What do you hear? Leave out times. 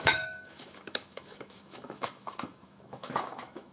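Plastic film being peeled off a microwaved pack of cooked rice and the plastic tray tipped over a ceramic plate: crinkling plastic.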